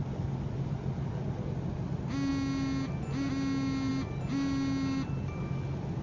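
A ship's horn sounds three blasts, each about a second long, over the steady drone of a ship's engine. All sound cuts off suddenly near the end.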